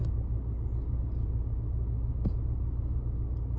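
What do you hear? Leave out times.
Steady low rumble of a car's engine and tyres heard from inside the cabin.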